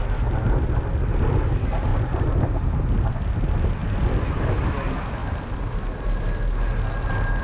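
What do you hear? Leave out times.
Wind buffeting a GoPro's microphone on a moving bicycle: a steady low rumble, with a few faint clicks.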